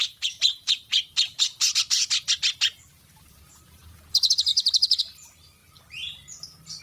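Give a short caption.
Caged Indonesian songbirds singing from a mixed recording of cililin, cucak cungkok, kapas tembak and cucak jenggot songs.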